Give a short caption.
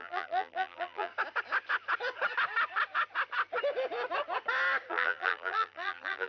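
Laughing kookaburra calling.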